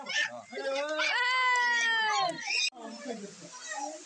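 Brief talking, then one long, high, drawn-out vocal cry lasting about a second and a half that sags in pitch at its end; the sound cuts off abruptly about three seconds in, leaving quieter room sound.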